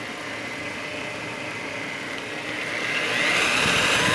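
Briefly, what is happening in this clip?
Milwaukee magnetic drill press motor running free with no cutter fitted.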